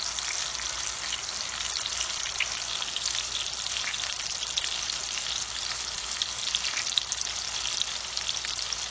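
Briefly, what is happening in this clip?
Sausage rounds frying in hot oil in a stainless steel skillet.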